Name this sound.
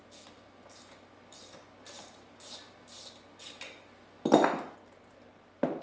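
ratchet wrench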